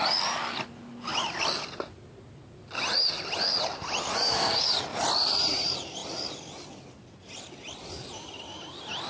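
Axial Exo RC buggy's electric motor and drivetrain whining, the pitch rising and falling as the throttle is worked, with a few short breaks.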